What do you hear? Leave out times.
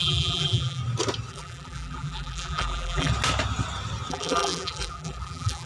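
Scattered clicks, knocks and rattles of hands handling the wiring and plastic connectors inside the opened chassis of a CRT television, as the deflection yoke wires are pulled loose.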